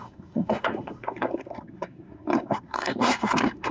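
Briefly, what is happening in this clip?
Packaging crinkling and tearing in irregular bursts as a trading-card box is opened and its foil-wrapped pack is handled.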